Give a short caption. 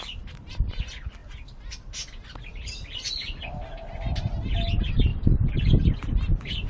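Male diamond dove cooing in courtship.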